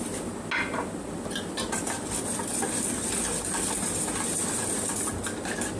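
A wire whisk beats a thick yogurt marinade in a stainless steel bowl: a fast, continuous rattle and scrape of wire against steel that starts about a second in. A single clink comes just before it, a little under half a second in.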